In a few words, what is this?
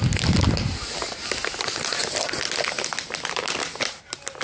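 handling noise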